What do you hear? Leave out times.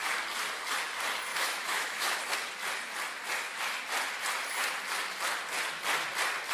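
Audience applauding.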